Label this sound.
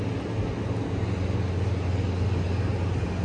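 vehicle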